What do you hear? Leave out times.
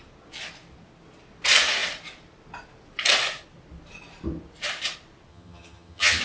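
Kitchenware clattering: a series of short clinks and scrapes, about a dozen spread out, as cooked balls are moved from an air-fryer basket into a glass dish.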